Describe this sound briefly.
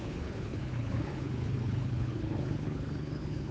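Steady low engine rumble, with a hum that wavers slightly in pitch.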